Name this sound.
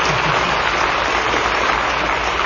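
crowd applause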